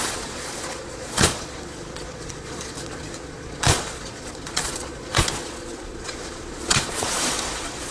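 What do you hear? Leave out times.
A long-handled, hooked machete chopping into bamboo and brush.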